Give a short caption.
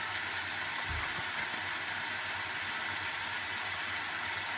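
Chicken, potatoes, carrots and onion frying in a wok with a steady sizzle.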